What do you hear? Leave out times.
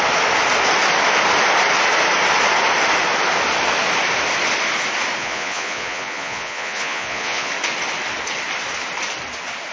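Heavy rain mixed with hail pelting corrugated metal sheet roofs.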